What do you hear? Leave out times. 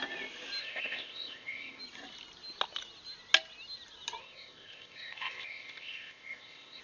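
Metal forks and spoons clinking and scraping on earthenware plates and a serving platter, in scattered sharp clinks.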